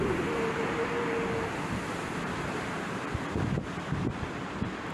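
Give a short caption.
Gale-force bura wind buffeting the microphone in gusts, with rough waves slapping against a harbour pier.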